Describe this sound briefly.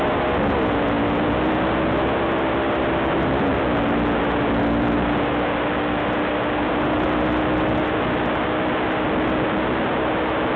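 Quad bike engine running hard across rough ground, with heavy wind rush on the microphone.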